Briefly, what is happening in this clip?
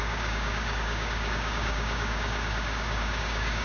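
Mack R600 truck's diesel engine idling steadily, heard from inside the cab.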